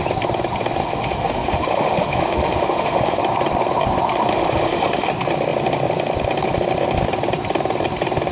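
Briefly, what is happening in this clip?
Underwater ambient noise: a steady crackling, rattling hiss, broken by a few sharp clicks.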